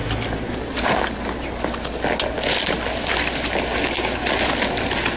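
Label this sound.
owl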